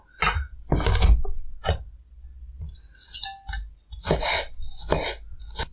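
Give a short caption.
Chef's knife chopping garlic cloves on a wooden cutting board.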